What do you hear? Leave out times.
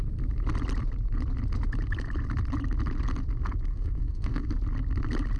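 Cabin sound of a Chevrolet Colorado ZR2 pickup driving a gravel dirt road: a steady low rumble from tyres and drivetrain, with frequent small rattles and knocks as the truck rides over the rough surface.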